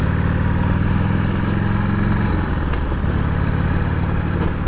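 Harley-Davidson Sportster's V-twin engine running under way as the motorcycle rides along, a steady low engine note that dips briefly a little past halfway.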